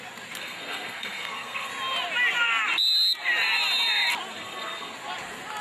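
Football crowd and sideline voices yelling and cheering during a play, with one short, shrill blast of a referee's whistle about three seconds in, blowing the play dead after the tackle.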